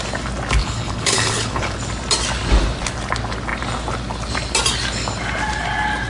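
Metal spatula stirring chicken and vegetables in broth in a stainless steel wok, scraping and clinking against the pan several times.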